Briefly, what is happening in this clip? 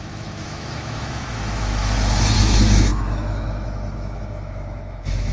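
1970 Chevrolet Chevelle SS 454's V8 engine driving past.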